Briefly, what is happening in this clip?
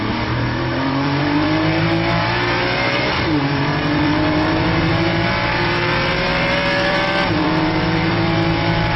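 Porsche Cayman GT4 Clubsport MR race car's flat-six engine heard from inside the cockpit, revving up through the gears with sharp pitch drops at each upshift.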